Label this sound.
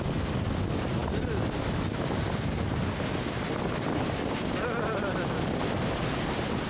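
wind and surf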